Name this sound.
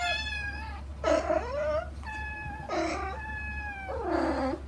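kitten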